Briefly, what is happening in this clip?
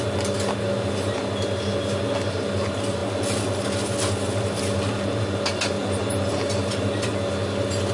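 Steady low mechanical hum, with scattered soft clicks and squishes as gloved fingers pick up rice and sauced fried chicken.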